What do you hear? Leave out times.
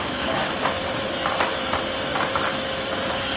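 Small portable vacuum cleaner running steadily with a constant whine, its hose being worked over the floor, with scattered clicks and knocks throughout.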